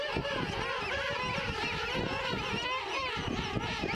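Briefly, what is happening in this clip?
A colony of king penguins calling at once, many overlapping calls with wavering pitch, over wind rumbling on the microphone.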